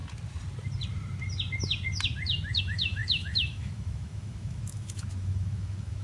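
A songbird sings one phrase of about nine quick repeated notes, each slurring downward, over about two and a half seconds. A faint low steady hum and a few light clicks sit underneath.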